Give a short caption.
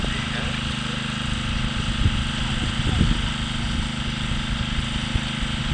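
A steady low engine-like hum runs throughout.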